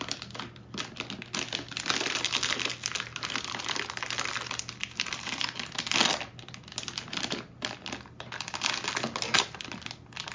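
Foil blind-bag wrapper crinkling and crackling in a continuous, irregular way as it is squeezed and twisted in the hands while someone tries to get it open.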